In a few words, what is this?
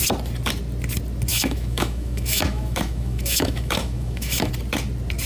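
trading cards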